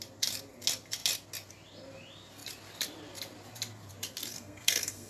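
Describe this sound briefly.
Metal spoon handle scraping inside a small tilapia's belly cavity, clearing out blood and the dark lining, with sharp clicks and taps as the metal knocks against the fish's ribs and the plastic bowl.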